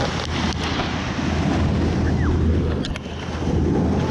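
Small waves washing up on a sandy beach, with wind noise on the microphone and a few brief clicks.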